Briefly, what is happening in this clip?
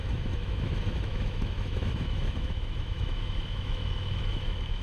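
2008 Yamaha Roadliner's air-cooled V-twin running at a steady highway cruise, under heavy wind buffeting on the microphone. A thin, steady high tone sits over it.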